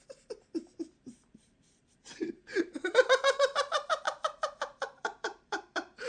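A man laughing: soft, breathy giggles at first, then from about two seconds in, loud, rapid, high-pitched belly laughter, about five laughs a second.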